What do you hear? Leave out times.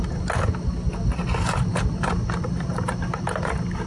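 Small clicks, taps and scrapes of hands working the hopper and packer parts of a diecast rear-loader garbage truck model.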